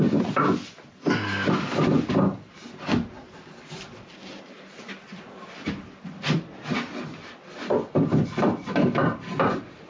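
Small wooden blocks knocking and scraping against a plywood bulkhead as they are pushed and wedged into place. Clusters of knocks come at the start and again near the end, with a scrape of wood on wood about one and a half seconds in and single taps between.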